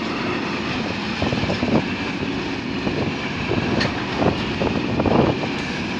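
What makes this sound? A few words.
freight train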